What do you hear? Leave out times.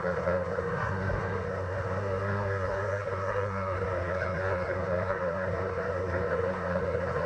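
Blade 350 QX quadcopter's four electric motors and propellers whirring, heard up close from on board, with the pitch sliding up and down several times as the throttle changes in flight.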